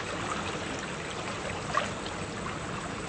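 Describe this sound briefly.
Shallow stream water moving and splashing around legs wading through it.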